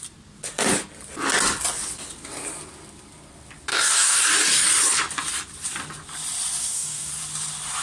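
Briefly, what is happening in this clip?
Packaging being handled and opened: irregular bursts of rustling and tearing.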